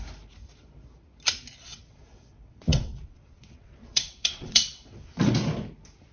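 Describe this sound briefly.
Handling clatter on a work surface: about six sharp clicks and knocks, a couple of them with a low thud.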